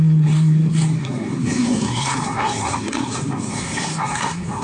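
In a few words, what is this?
engine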